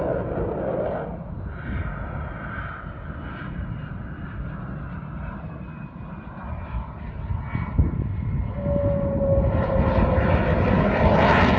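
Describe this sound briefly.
Jet noise from an F-22 Raptor's twin turbofan engines flying past.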